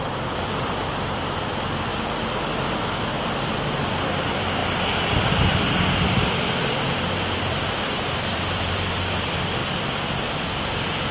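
Steady rushing noise of wind from a passing thunderstorm, swelling briefly midway. Near the end a rising whine starts over it.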